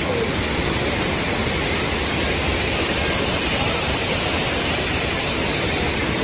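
Steady, unbroken rush of a big, fast-flowing waterfall.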